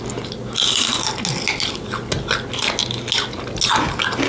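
A person biting and chewing chicken wings close to the microphone: an irregular run of crunchy clicks and crackles that starts about a second in.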